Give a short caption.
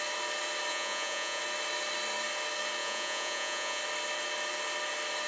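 Wood lathe running at steady speed with a high, even motor whine, spinning a cherry burl pen blank on a pen mandrel while a flat pad is held against the blank to finish it.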